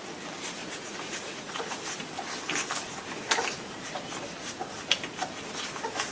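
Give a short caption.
Whippet puppies suckling at their mother: irregular smacking and clicking sounds, with a few louder clicks.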